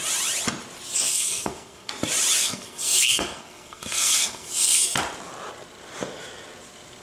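Airgun high-pressure hand pump worked in steady strokes, about one a second, each stroke a hiss with a click, pushing air into an air-over-hydraulic pressure multiplier near 6,000 psi on the hydraulic side. The strokes stop about five seconds in, and one more faint stroke comes near the end.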